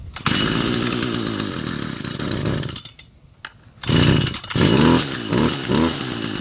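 Stihl FS45 string trimmer's small two-stroke engine starting and running for about two and a half seconds, dying, then catching again about four seconds in and running unevenly, its pitch surging up and down. It won't stay running: the trimmer needs a tune-up.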